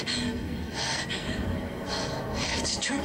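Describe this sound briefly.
A woman breathing hard in short, repeated gasps, over a steady low rumble.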